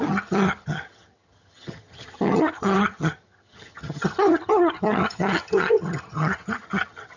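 Cocker spaniel puppy play-growling while mouthing and sparring with a person's hand, in three bouts with short pauses. The last bout is the longest and loudest, with some higher-pitched notes in it.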